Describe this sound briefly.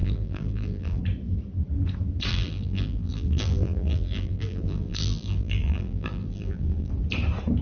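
Close-up chewing of noodles and canned corn kernels, with scattered sharp clicks of a metal spoon and fork against the tin can and the cup.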